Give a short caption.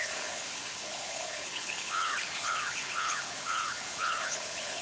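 Several wild birds calling over a steady background hiss.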